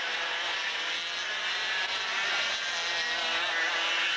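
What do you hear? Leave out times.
A pack of racing karts with two-stroke Parilla engines running at high revs, several engine notes overlapping and rising and falling as they pass.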